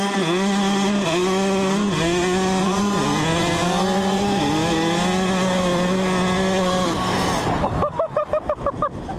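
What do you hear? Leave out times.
Dirt bike engines revving and shifting, with several bikes riding together and their pitches rising and falling over one another.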